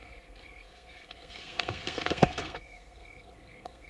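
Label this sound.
cricket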